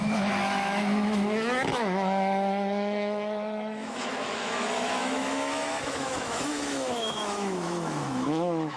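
Rally car engine revving hard at high rpm through a stage, its pitch dropping sharply and climbing again at gear changes about one and a half seconds in, with several quick dips near the end.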